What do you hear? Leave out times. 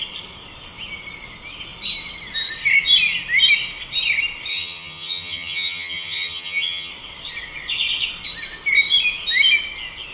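Forest birdsong: several songbirds singing and chirping at once in a dense, continuous chorus of short high notes and trills, with a fast, evenly repeated high note running through most of it.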